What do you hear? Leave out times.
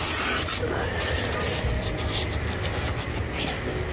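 Foam packing sheet being lifted out of a case, rubbing and scraping against the foam and case walls.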